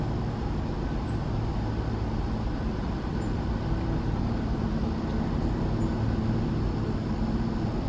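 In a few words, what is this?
ambient noise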